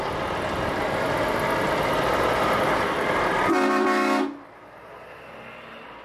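A Volvo FH truck tractor unit drives close past, its engine and tyres growing louder. About four seconds in it gives a short horn blast of under a second, the loudest sound here, and then the sound falls away sharply.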